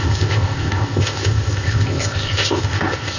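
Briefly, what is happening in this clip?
Kitchen tap running into a bowl in a metal sink, with splashing and light clinks as the bowl is rinsed under the stream. A steady low hum sits underneath.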